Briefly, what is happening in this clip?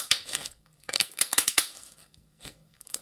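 Hands poking, stretching and folding clear slime mixed with makeup and glitter.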